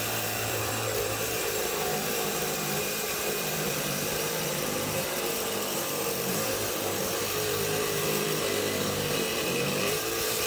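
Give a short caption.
A Jig Saw Jr. toy electric scroll saw runs with a steady buzz as its blade cuts through a wooden paint stirrer stick, the tone shifting now and then as the stick is pushed through.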